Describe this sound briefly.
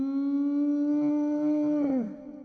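Whale call.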